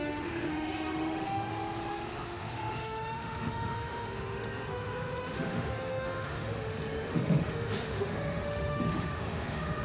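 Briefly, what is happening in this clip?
Nankai 8000 series electric train running with its traction motor whine, several tones climbing slowly in pitch as it picks up speed, over a steady rumble of wheels on rail.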